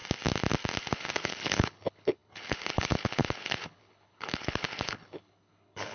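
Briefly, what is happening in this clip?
Stick welding arc on steel angle iron, crackling and sputtering as the electrode burns. It starts and stops several times.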